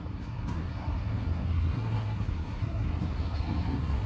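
Cabin noise inside a moving Alexander Dennis Enviro400EV battery-electric double-decker bus: a steady low rumble of running and road noise, growing slightly louder.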